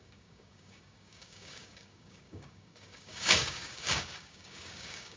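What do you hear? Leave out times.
Thin clear plastic bag crinkling and rustling as it is handled and bunched up, in irregular bursts.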